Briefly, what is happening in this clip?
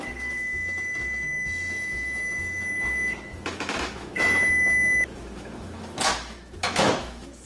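Over-the-range microwave oven in use.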